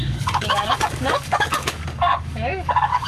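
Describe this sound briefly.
Chickens clucking and squawking while going up onto a wooden roosting ladder for the night, many short calls overlapping.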